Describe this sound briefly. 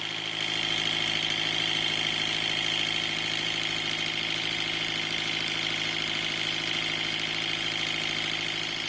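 Kubota V2203 four-cylinder diesel engine idling steadily.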